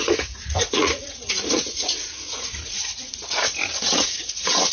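Domestic pig grunting: a string of short, irregular grunts.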